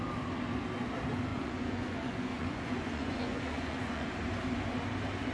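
Steady murmur of a crowd walking and talking indistinctly, over a constant low hum.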